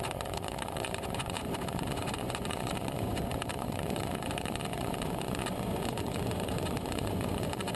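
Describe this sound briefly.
Motor scooter engine running at road speed, with heavy wind rush over the microphone; the engine note rises and falls at times through the bends.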